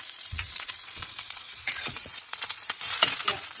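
Pounded ginger frying in olive oil in a stainless steel skillet: a steady sizzle with fine crackling, as a utensil stirs and scrapes it around the pan. A low knock comes about half a second in.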